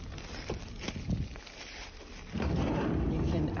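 A metal side door on a box-truck cargo body being unlocked and opened: a few faint clicks from the key and latch, then about two and a half seconds in a loud rumbling rush lasting about a second as the door is pulled open.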